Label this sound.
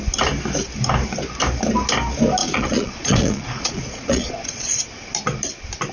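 whisk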